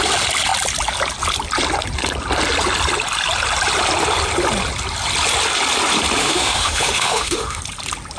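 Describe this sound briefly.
Muddy water sloshing and trickling as a perforated plastic crate is swept through a shallow pool and lifted out, scooping for fish. The sloshing comes in several swells.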